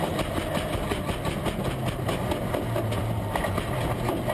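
Ferrari GT race car's engine running at racing speed, heard from the in-car camera inside the cockpit over road and wind noise. The engine note holds fairly steady, dipping slightly in the middle and picking up again.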